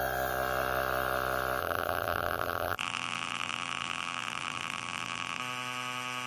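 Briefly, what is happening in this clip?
AstroAI cordless 20V tire inflator's electric air compressor running under load, pumping a bicycle tire up toward its 30 PSI preset. A steady pitched hum.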